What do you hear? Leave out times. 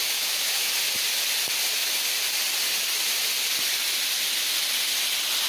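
Waterfall pouring down a rock face into a pool.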